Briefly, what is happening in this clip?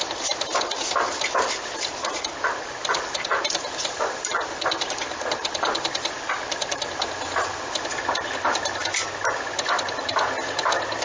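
Light metal clicks and taps of hand tools working on a bench grinder's electric motor parts.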